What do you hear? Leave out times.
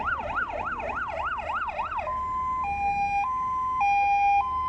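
Fire-brigade vehicle sirens sounding continuously and switching patterns: a fast yelp.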